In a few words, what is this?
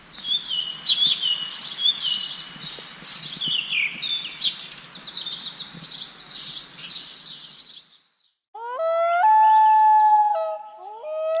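birds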